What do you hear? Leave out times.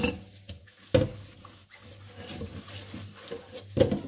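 A cut-crystal salad bowl being scrubbed with soapy rubber-gloved hands, the glass clinking and knocking against the stainless steel sink and other dishes several times between softer rubbing sounds.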